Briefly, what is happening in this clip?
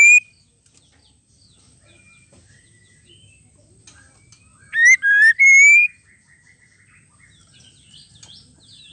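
Female white-rumped shama calling in short bursts of quick, rising whistled notes.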